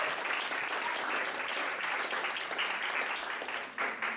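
Audience applauding, a dense run of clapping that thins out into scattered separate claps near the end.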